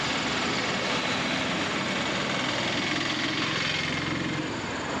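Busy road traffic: a steady rush of passing vehicles, with one engine running louder and closer from about three seconds in until shortly before the end.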